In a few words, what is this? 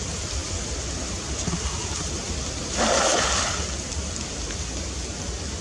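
cast net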